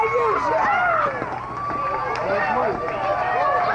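Several distant voices calling and shouting over one another with no clear words, some held as long calls.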